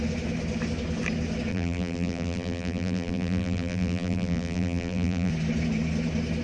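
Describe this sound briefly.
Off-road vehicle's engine running steadily at a constant speed, heard from inside the open cab.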